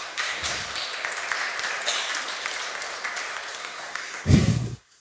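Audience applauding: many people clapping steadily. Near the end there is a short, loud low rumble, and then the sound stops abruptly.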